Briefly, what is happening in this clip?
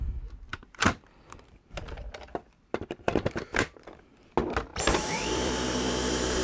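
A few sharp clicks and knocks as the Dyson V10 Animal cordless stick vacuum is handled.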